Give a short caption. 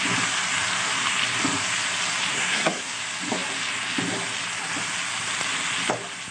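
Cut green beans and potato pieces sizzling in hot oil in a pan as a metal spoon stirs them, with occasional clicks and scrapes of the spoon against the pan.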